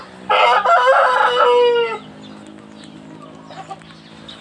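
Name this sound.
rooster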